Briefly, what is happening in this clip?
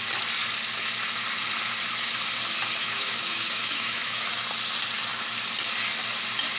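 Diced raw chicken breast frying in hot vegetable oil in a stainless steel skillet, with a steady sizzle. Now and then a slotted metal spatula clicks and scrapes against the pan as it stirs the pieces.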